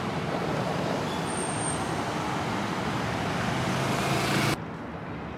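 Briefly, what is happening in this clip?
Road traffic on a city street.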